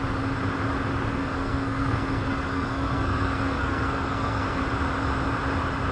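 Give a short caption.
Jet ski engine running at a steady pitch, over a constant rushing noise.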